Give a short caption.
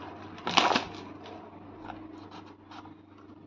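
Cardboard box tray being slid out of its sleeve by a tab, with plastic wrap rustling.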